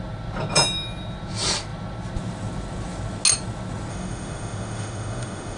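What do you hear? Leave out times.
A few sharp metallic clicks and clinks of metal tools being handled on a milling machine table.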